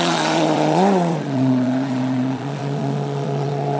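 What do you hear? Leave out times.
Suzuki Swift competition car's engine revving hard on a dirt track, its pitch rising and falling quickly again and again with throttle and gear changes.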